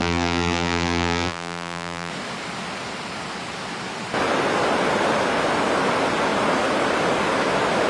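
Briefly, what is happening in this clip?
Water released through the shutters of Peechi Dam, each raised about two inches, rushing down the spillway and churning white below.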